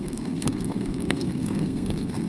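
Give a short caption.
Steady low hiss with irregular sharp crackles and clicks scattered through it.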